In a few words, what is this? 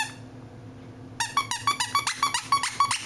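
squeaky toy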